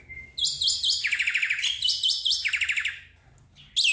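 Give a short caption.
Black-winged myna (jalak putih) singing.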